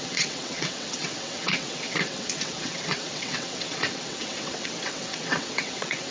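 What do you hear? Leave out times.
Domestic cat chewing a baby rabbit, crunching through its small bones.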